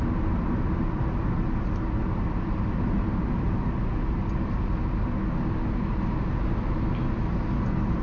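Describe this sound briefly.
Inside the cabin of a 2014 Honda Civic 1.8 i-VTEC cruising at over 90 km/h: a steady, even drone of road and engine noise.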